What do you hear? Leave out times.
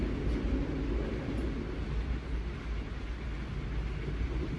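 ÖBB class 4020 electric multiple unit running along the line, heard from inside the passenger compartment: a steady rumble of wheels on rail.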